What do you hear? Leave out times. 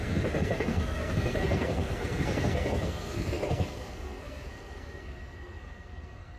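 Dutch NS yellow-and-blue double-deck electric passenger train passing at speed.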